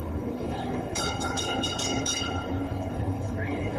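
Heritage tram's bell struck about five times in quick succession a little over a second in, each ring hanging on, as a warning to pedestrians by the track. Under it runs the low rumble of the tram rolling past on its rails, with crowd voices.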